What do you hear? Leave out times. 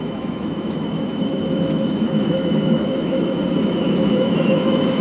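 Helsinki trams running on street track, a steady low rumble of the wheels on the rails with a thin high squeal from the wheels on curved track.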